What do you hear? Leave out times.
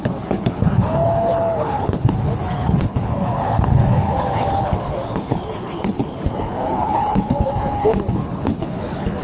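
Fireworks display.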